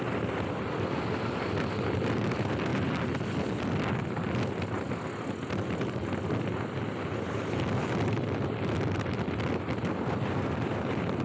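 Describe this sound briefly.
Wind rushing over the microphone of a moving motorcycle, steady with frequent brief gusts, mixed with the rumble of the bike and the surrounding road traffic.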